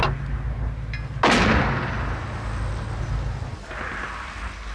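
A single loud artillery blast about one and a half seconds in, sudden and then dying away over a low rumble.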